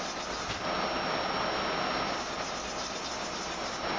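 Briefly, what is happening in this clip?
Ameri Seiki TC-4L CNC lathe running with its tool turret moving: a steady machine noise with a faint high whine.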